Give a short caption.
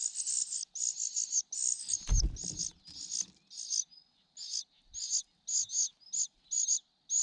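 Cuckoo chick begging.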